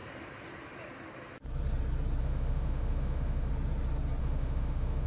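A faint hiss, then about a second and a half in a loud, steady low vehicle engine rumble starts abruptly.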